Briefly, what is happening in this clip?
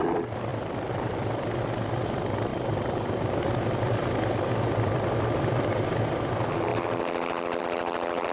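Helicopter in flight, with a steady rapid rotor beat and engine drone.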